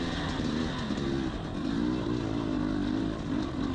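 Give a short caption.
2021 Husqvarna TE250i's single-cylinder two-stroke engine being ridden hard, its pitch rising and falling as the throttle opens and closes.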